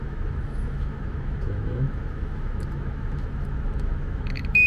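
LED reverse-light bulb's built-in buzzer sounding as its base is touched to a small 12 V battery: a few crackling contact clicks, then one loud, high-pitched beep just before the end, the first of a repeating beep. A steady low hum runs underneath.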